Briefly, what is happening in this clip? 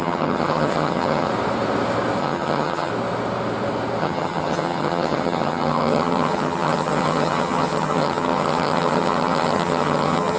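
Steady low mechanical drone of running machinery.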